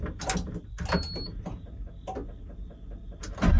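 A few clicks and knocks in the cab of a Sany SY35U mini excavator and a short high beep as the key is switched on, then near the end its diesel engine starts up and runs.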